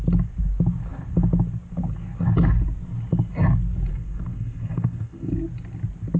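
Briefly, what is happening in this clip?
Double-bladed paddle strokes splashing, with choppy water slapping against the bow of a Trak kayak. Wind rumbles on the microphone throughout.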